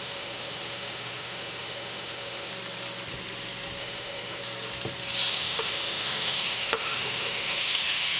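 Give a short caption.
Diced potato, carrot and chicken sizzling as they fry in a pan and are stirred with a spoon.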